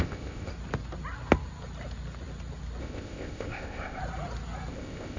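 Rain: large drops falling from overhanging trees tick sharply and irregularly on a car's body, one much louder tick about one and a half seconds in, over a steady hiss of rain. Faint distant calls around the middle.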